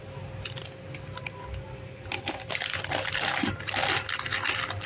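Clear plastic bags crinkling and rustling in the hands as the bagged metal ball joints inside are turned over, a scatter of small crackles that is sparse at first and gets busier about halfway through.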